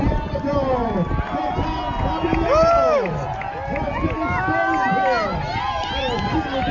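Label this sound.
crowd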